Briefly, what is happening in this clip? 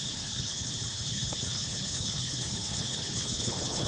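Steady outdoor background: an unbroken high-pitched insect drone over a low rumble.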